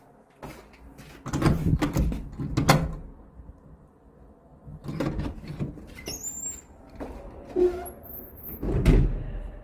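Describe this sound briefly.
Door being worked by its metal lever handle.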